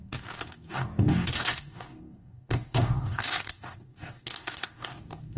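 Clear slime made from mixed clear glues being squeezed, stretched and poked by hand. It gives irregular sticky clicks and crackles in short clusters.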